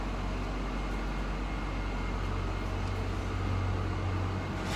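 Steady low hum of an idling truck engine.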